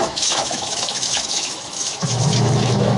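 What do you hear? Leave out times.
Water sloshing and splashing as clothes are scrubbed by hand in a basin of soapy water.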